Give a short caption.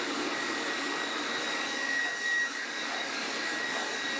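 Leifeld PNC 106 CNC metal-spinning lathe running: a loud, steady whir with a high steady whine over it, and a few brief knocks.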